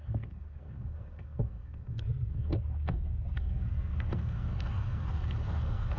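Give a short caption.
Bicycle wheels pushing through flood water: a few scattered clicks and splashes.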